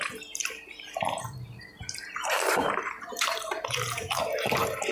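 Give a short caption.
Wet squishing and small clicks of fingers mixing dal-soaked rice on a steel plate, with soft mouth sounds of eating.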